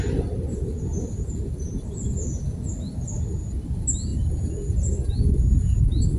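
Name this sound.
bird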